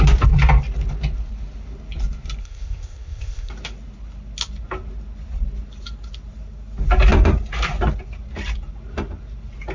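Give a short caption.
Scattered light knocks, taps and rustling.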